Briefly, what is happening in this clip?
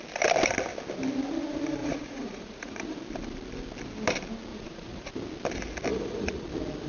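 Scattered sharp clicks and knocks.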